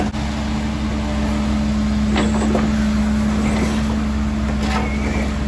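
Caterpillar 308 mini excavator running under load: a steady diesel drone with a hydraulic hum, broken by a knock about two and a half seconds in and another near five seconds.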